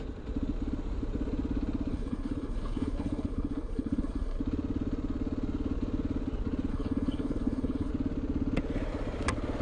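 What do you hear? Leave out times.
Motorcycle engine running steadily at low speed.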